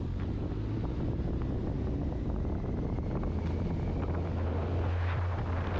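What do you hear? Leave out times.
Wind rushing over the microphone of a moving motorcycle, with a steady low engine drone underneath.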